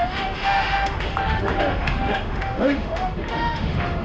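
Several voices of players and spectators talking and calling out at once around a softball field, none of it clear words, over a steady low rumble.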